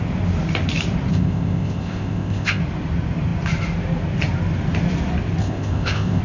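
A knife cutting through raw chicken, with irregular sharp clicks and scrapes of the blade against bone and the stone slab every second or so, over a steady low rumble.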